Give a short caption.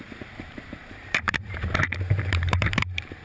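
Dirt bike ridden up a shallow, rocky stream.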